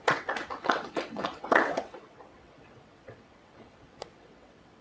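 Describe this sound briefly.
Brief applause from a small audience.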